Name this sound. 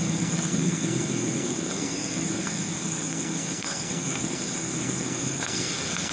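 crickets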